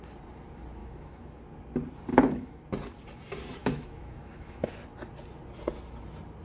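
Birkenstock Boston EVA foam clogs handled over a cardboard shoebox: about six light knocks and taps as the clogs are picked up and bumped against the box, the loudest about two seconds in, with two faint high squeaks.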